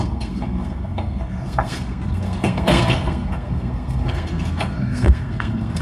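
A room-service trolley set with crockery and a metal coffee pot being wheeled in, with scattered knocks and clinks. The loudest is a short clatter about two and a half seconds in.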